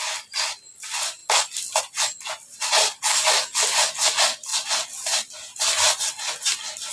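Kittens pawing and scrabbling at a plastic ball-track toy: a faint run of quick, irregular scratches and rustles, the sharpest about a second and a half and two and a half seconds in.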